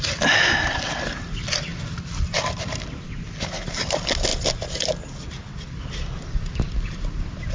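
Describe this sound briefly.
Light clicks, taps and rustles of an open tin can of soil and its attached metal lid being handled by fingers.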